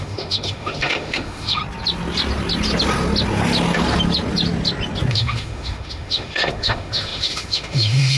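Small birds chirping over and over, a few short calls a second, with a few sharp metallic clicks from a hand wrench being worked on a tractor's rear wheel nuts.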